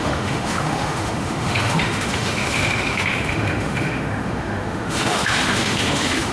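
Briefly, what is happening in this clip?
Spent descaling mixture of acid and water being poured from one bucket into another, splashing and trickling.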